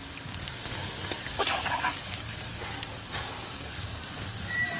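A short animal call about a second in, over a low steady hum.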